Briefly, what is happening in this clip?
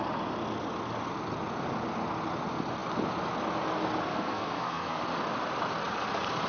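1994 BMW M3 Euro model's 3.0-litre 24-valve inline six idling steadily.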